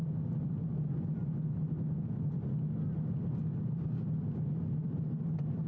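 Airbus A350-1000 cabin noise in flight: a steady roar of airflow and its Rolls-Royce Trent XWB engines, with a strong low hum underneath.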